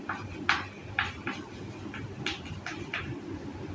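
Chalk writing on a blackboard: about ten short, irregular scratches and taps of the chalk as a line of letters is written.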